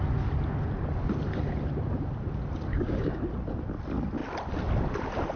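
River water rushing around an inflatable kayak, with the paddle blades dipping and splashing from about two and a half seconds in and wind rumbling on the microphone.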